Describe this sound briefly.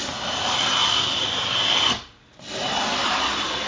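Small hand plane cutting along the edge of a bead groove in a beadboard panel, chamfering the edge and rounding over the bead.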